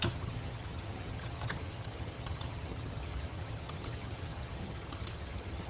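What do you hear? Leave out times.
Computer mouse buttons clicking at irregular intervals, single clicks and quick double clicks, over a faint steady electrical hum and thin high whine.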